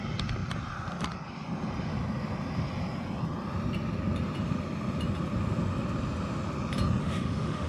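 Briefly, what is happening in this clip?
Backpacking gas-canister stove burning steadily under a saucepan of water heating to the boil.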